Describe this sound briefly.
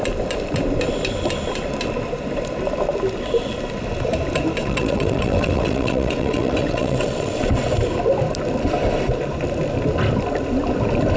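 Underwater sound on a scuba dive: a steady muffled wash of water noise.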